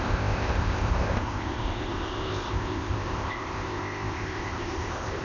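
Road traffic noise: a steady rumble of cars and trucks on the road alongside, with a faint steady hum joining about a second in.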